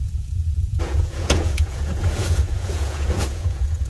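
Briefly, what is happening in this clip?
A zipper pulled in several short rasping strokes.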